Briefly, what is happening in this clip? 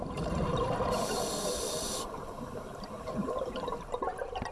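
Scuba diver breathing through a regulator underwater.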